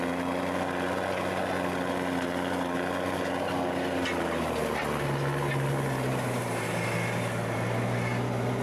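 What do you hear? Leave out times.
Deutz-Fahr tractor's diesel engine working under load, pulling a disc harrow through stubble.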